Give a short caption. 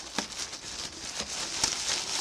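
Clear plastic packaging bag crinkling and rustling as it is handled and pulled off a new helmet, with a few sharp crackles.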